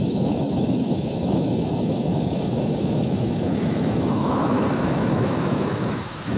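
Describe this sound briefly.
Ambient background.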